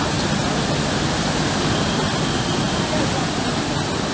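Muddy floodwater rushing in a torrent down a channel and spilling over its wall, a loud, steady rushing noise.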